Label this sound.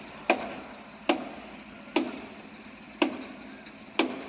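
knocking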